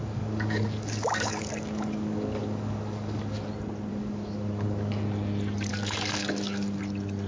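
Water splashing and trickling from a hanging hand washstand into an enamel basin below, in two short bursts a few seconds apart, over a low steady hum.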